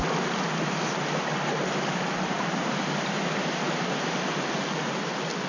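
A small trout stream's current rushing steadily, a constant even wash of water noise, the stream running a little high.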